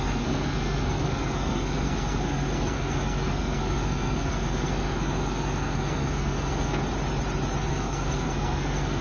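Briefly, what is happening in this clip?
Heavy diesel engine idling steadily, with no revving or change in speed.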